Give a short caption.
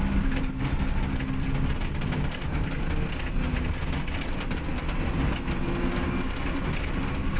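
Steady engine and tyre noise of a vehicle driving on a wet road, heard from inside the cabin.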